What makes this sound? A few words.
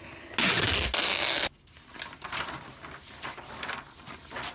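scraping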